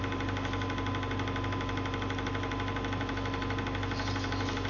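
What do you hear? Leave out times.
Film projector running: a steady mechanical whirr with a fine, rapid clatter, a constant hum and a thin high whine.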